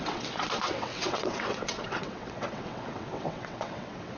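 A dog chewing and gnawing on a porterhouse steak bone: irregular clicks of teeth on bone, coming thick and fast for the first two seconds, then only now and then.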